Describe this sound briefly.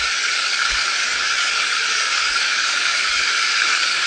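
Footsteps in packed snow, a run of short knocks.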